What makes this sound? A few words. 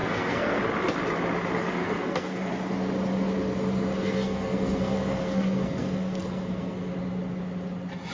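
diesel railbus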